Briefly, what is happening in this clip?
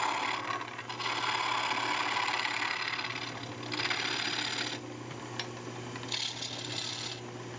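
Wood lathe running with a steady hum while a hand-held turning tool cuts a spinning walnut blank, truing it up round.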